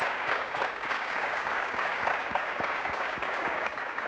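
Studio audience applauding: many hands clapping at once, holding at a steady level.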